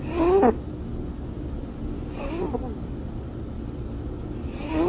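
Sleeping tabby cat snoring: three short snores about two seconds apart, one with each breath, each rising in pitch, the first the loudest.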